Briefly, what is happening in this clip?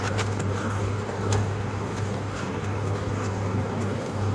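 Folded computer-paper origami modules being handled and slotted together: a few soft paper clicks and rustles.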